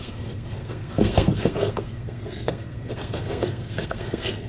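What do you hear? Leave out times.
Hands handling an Air Jordan 1 Low sneaker, tugging and rubbing its laces and tongue: soft scattered rustles and small clicks.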